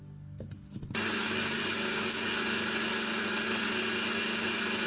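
An electric mixer grinder (Butterfly), with a steel jar, starts suddenly about half a second in and runs steadily at full speed, grinding grated coconut into a thick paste. It comes after a few light clicks.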